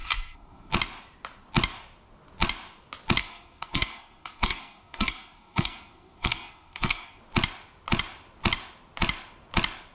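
Gas blowback airsoft pistol firing semi-automatic, a steady string of about sixteen sharp shots roughly every 0.6 seconds.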